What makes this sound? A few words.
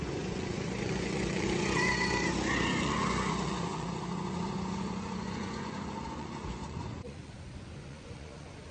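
go-kart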